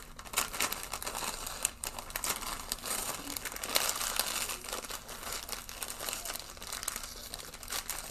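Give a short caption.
A Funyuns snack bag crinkling as it is tipped up and shaken into the mouth, with crunching of the onion rings being eaten.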